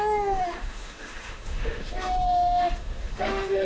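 Two drawn-out, high-pitched wailing cries. The first rises and falls, and the second, about two seconds in, holds one pitch. A low rumble runs under them.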